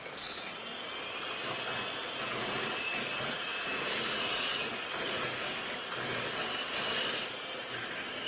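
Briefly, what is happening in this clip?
Electric mixer running steadily, beating the dry ingredients into the wet coffee-cake batter.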